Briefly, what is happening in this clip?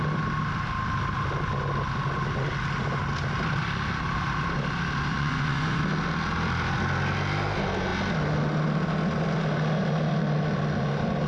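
Archive AM60 125cc single-cylinder café racer engine running steadily at city riding speed, heard from on board.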